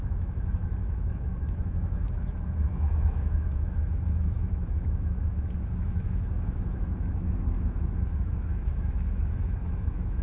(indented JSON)
{
  "title": "Huangpu River, Shanghai - Ship",
  "date": "2013-11-29 13:45:00",
  "description": "Standing beside the river, And from the sound of the river boat, Binaural recording, Zoom H6+ Soundman OKM II",
  "latitude": "31.20",
  "longitude": "121.49",
  "altitude": "8",
  "timezone": "Asia/Shanghai"
}